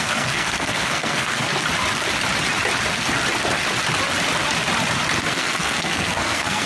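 Hail falling hard: a dense, steady patter of countless small impacts on wet ground and a car.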